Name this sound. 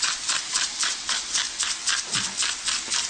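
salt grinder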